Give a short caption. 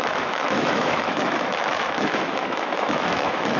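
Aerial fireworks display: a dense, unbroken barrage of bangs and crackling from shells bursting overhead.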